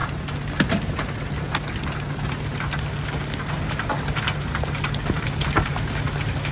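Large hailstones from a tornadic supercell striking hard, sharp irregular cracks every second or so over a steady patter of smaller hail and rain.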